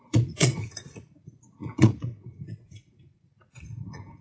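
A few sharp clicks and knocks as test leads, alligator clips and a multimeter are handled on a workbench, the loudest about a third of a second, two-thirds of a second and two seconds in.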